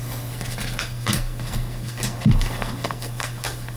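Trading cards and foil packs being handled on a tabletop: a few soft taps and clicks, with a low thump about two seconds in, over a steady low hum.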